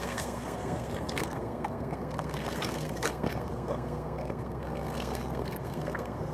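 Water lapping and splashing around a small boat on a pond, under a steady hiss, with scattered light clicks and knocks.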